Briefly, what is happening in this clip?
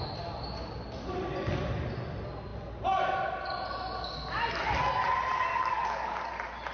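Basketball game in an echoing gym: the ball bouncing on the hardwood court, with players and spectators calling out.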